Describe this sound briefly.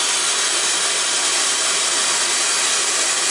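Portable oxygen unit being filled, with oxygen hissing steadily.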